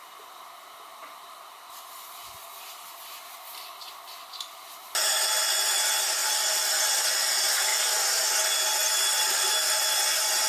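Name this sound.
water tap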